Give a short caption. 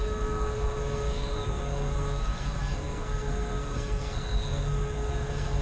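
Steady drone of a distant engine, a hum of several even tones over a low rumble.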